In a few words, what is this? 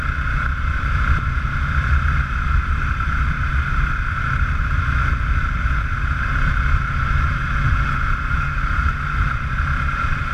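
motorcycle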